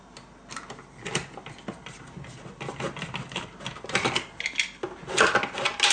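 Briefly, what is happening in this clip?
Hard plastic parts of an electric shower clicking and knocking against one another and against its plastic casing as a switch assembly is fitted back in and worked on with a screwdriver.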